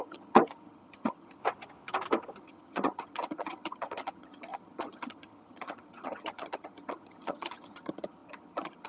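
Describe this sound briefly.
A long-handled spoon clicking and scraping in a foil freeze-dried meal pouch as stew is scooped out and eaten, with crinkling of the pouch.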